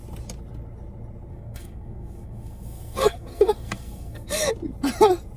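A man's stifled laughter: a few short breathy giggles about two and a half seconds in, then a second run about a second later. Under it runs the steady low hum of the car, heard inside the cabin.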